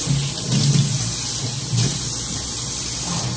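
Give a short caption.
Kitchen faucet running steadily into the sink, the stream falling on a baby's hair as conditioner is rinsed out.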